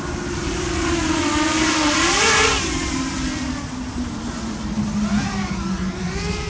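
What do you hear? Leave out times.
Customized Runner 250 racing quadcopter, with Emax RS2205 2300 kV brushless motors on a 3S battery, flying past.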